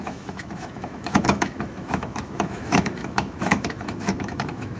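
Push-pin clips being pried and pulled out of a 2013 Mazda3's under-engine splash panel by hand: irregular clicks, snaps and small rattles, several a second.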